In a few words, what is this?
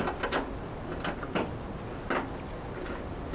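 screwdriver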